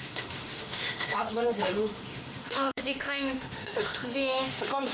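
Steel ladle scraping and clinking against a steel plate of cooked rice as it is stirred and scooped, with repeated sharp metal clinks.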